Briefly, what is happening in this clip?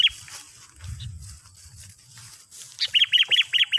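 Sooty-headed bulbul calling.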